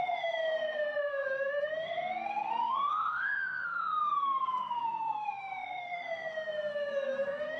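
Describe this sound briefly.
Fire engine siren wailing in a slow, repeating rise and fall.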